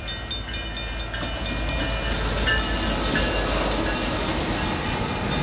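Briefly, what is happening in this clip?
Railroad crossing bell ringing.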